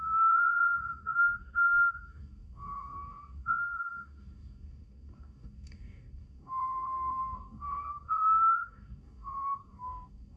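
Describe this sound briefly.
A person whistling a slow tune of held notes in two phrases.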